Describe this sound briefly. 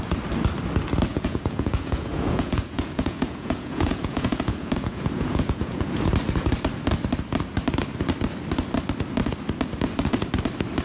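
Fireworks display: a dense, unbroken barrage of bangs and crackles from aerial shells bursting overhead.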